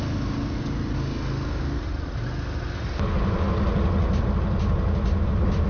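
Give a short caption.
ATV engines running under load as quads climb a muddy trail. The engine note shifts and the level jumps abruptly several times.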